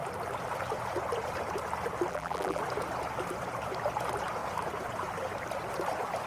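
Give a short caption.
Mississippi River water flowing steadily, an even rushing sound with no pauses or sharp knocks.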